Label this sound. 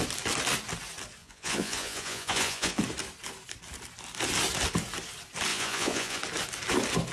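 plastic bag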